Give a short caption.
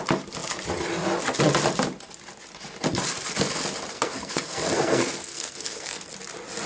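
Paper leaflets, a cardboard box and plastic wrapping being handled: continuous rustling and crinkling with frequent small knocks and scrapes of cardboard.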